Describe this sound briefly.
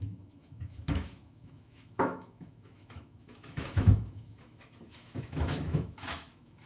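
Kitchen handling sounds: a string of separate knocks and bumps as objects are moved and set down.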